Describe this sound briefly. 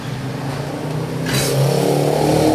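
A motor vehicle passing by.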